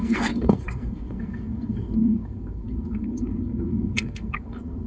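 A cat growling low and steady during a standoff, the growl swelling now and then, with a short hiss about half a second in.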